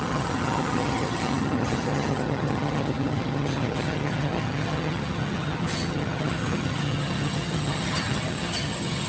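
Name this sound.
freight train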